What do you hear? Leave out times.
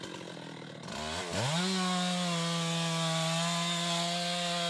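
Husqvarna two-stroke chainsaw cutting soft guava wood.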